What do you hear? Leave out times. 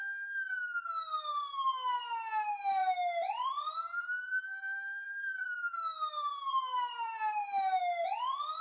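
Emergency vehicle siren wailing up close: each cycle rises quickly, holds briefly at the top.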